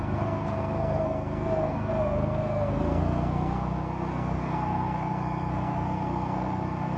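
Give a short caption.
A Coot ATV's engine runs as it drives along a trail. Its pitch drops and climbs again several times as the throttle is eased and opened.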